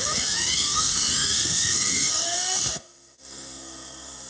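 A blast of compressed air hisses from a nozzle onto a fidget spinner, and the spinner's whine rises in pitch as it spins up. About three seconds in, the air cuts off and leaves the spinner's quieter, steady hum.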